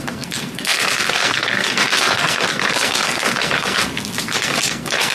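Crinkling plastic wrapping of ginger candies being handled, a dense crackly rustle that starts about half a second in.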